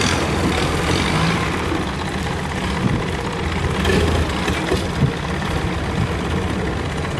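A heavy engine running steadily, a low rumble with a few light knocks through it.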